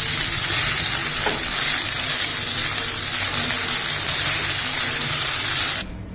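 Puli aval upma (tamarind flattened rice) sizzling in a nonstick pan while a wooden spatula stirs and tosses it, a steady frying hiss. The sizzle cuts off abruptly about five and a half seconds in.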